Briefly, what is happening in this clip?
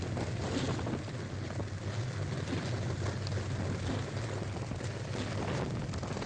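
Kolecer, Sundanese wooden wind propellers on tall bamboo poles, spinning in the wind with a steady low drone, mixed with wind buffeting the microphone.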